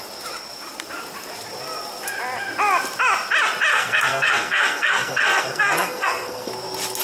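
An animal calling: a quick run of about a dozen loud notes, each falling in pitch, at about three a second.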